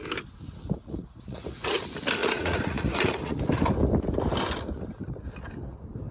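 Small die-cast toy cars clattering and sliding across the bottom of a clear plastic storage box: a few clicks as one is set in, then a longer run of rattling as the box is lifted and tilted. Wind buffets the microphone.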